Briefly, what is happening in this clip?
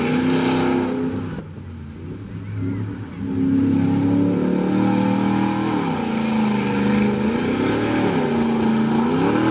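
Mud-racing pickup truck's engine revving hard as it drives through mud, its pitch sweeping up and down with the throttle.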